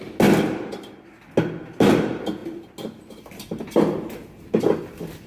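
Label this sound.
knocking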